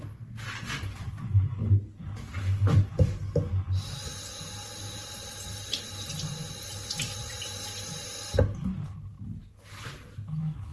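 Bathroom sink tap running into the basin for about five seconds, then turned off suddenly. A few knocks come before it.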